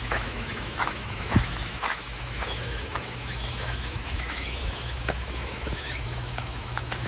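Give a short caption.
Steady, high-pitched chorus of insects shrilling without a break, with a few soft knocks scattered through it.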